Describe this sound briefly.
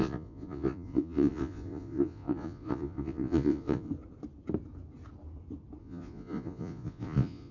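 Plastic air filter housing of a Renault Trafic 2.0 dCi engine bay being handled and pressed into place, with irregular knocks and rattles.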